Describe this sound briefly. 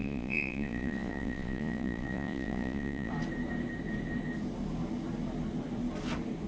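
Diesel passenger train standing at the platform with its engine idling in a steady low hum.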